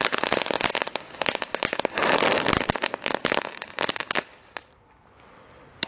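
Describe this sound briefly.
Several Keller Flashlights, small category 1 youth-firework fountains, burning together.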